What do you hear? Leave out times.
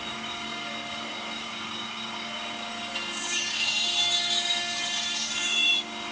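CNC router spindle running with a steady whine while a small end mill cuts into a brass plate under a coolant spray.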